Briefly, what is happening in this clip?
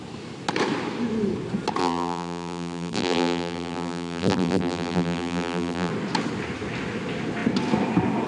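A long tennis rally.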